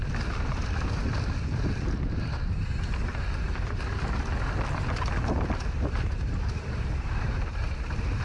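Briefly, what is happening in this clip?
Wind buffeting a GoPro Hero 8's microphone as a mountain bike rolls down a dry dirt trail, a steady low rumble mixed with the crunch of knobby tyres on dirt and short rattles over bumps.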